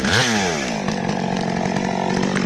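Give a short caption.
Gas top-handle chainsaw cutting into a sweet gum limb.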